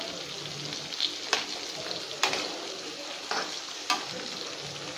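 Brinjal (eggplant) slices frying in coconut oil with a steady sizzle, stirred with a slotted metal spatula that scrapes and taps the pan four times.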